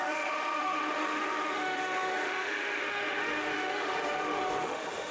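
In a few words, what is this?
train horn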